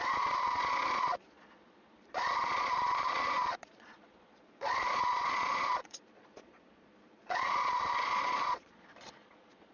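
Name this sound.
drill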